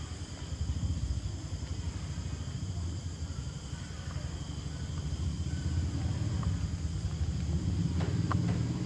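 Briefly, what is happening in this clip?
Night insects, crickets among them, chirping steadily in several high, even tones, over a low hum.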